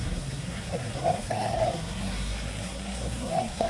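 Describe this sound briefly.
Spotted dove cooing.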